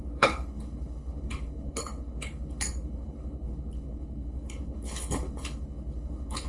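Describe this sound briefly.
Metal chopsticks and spoons clicking and scraping against ceramic bowls and plates while eating.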